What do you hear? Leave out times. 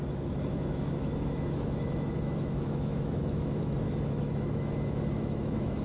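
KiHa 40 diesel railcar's engine running steadily, heard from inside the carriage as a continuous drone.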